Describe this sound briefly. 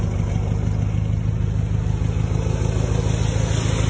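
Forklift engine running steadily as it carries a loaded pallet.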